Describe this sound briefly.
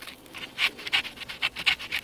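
Knife blade scraping across birch bark in quick repeated strokes, shaving the bark down.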